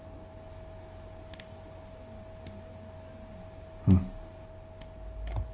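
Scattered computer mouse clicks: a quick double click, then several single clicks, with a louder knock about three and a half seconds in, over a faint steady tone.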